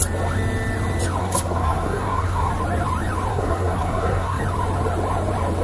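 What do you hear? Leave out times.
NEMA 17 stepper motors of a GRBL-controlled pen plotter whining in quick rising and falling pitch glides as they drive the pen carriage around the paper, over a steady low hum. A few sharp ticks come as the SG90 micro servo lifts and lowers the pen.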